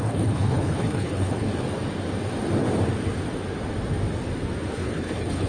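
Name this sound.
jet aircraft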